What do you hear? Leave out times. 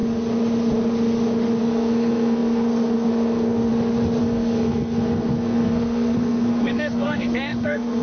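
Johnson 120 HP outboard motor on a 19-foot deck boat running at a steady cruising speed, with loud wind and water rush over the hull.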